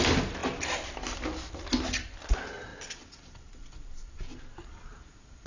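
Movement and camera-handling noise of a person moving about a bare room: a loud rustling scrape at the start, then scattered small knocks and scrapes.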